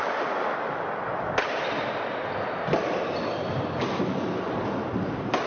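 Racquetball rally: about six sharp cracks of racquets striking the hollow rubber ball and the ball hitting the walls and floor, every second or so, ringing around the enclosed court.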